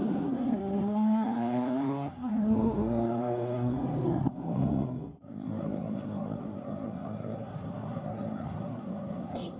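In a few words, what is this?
bus horn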